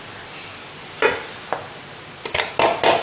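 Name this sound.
steel jar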